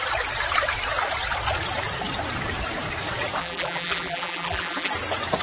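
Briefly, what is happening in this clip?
Shallow rocky stream flowing and trickling steadily.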